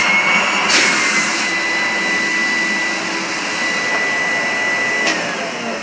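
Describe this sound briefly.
Cream and brown Numatic Henry vacuum cleaner running with a steady high whine as its floor tool is pushed over carpet.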